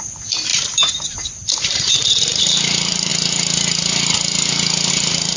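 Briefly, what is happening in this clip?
Some knocks and clicks.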